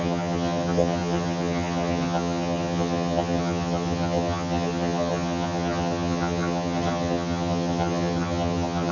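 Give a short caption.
Aquarium pump running with a steady low hum, over a constant bubbling, trickling water sound.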